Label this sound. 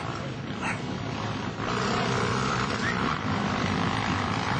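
motorcycle engine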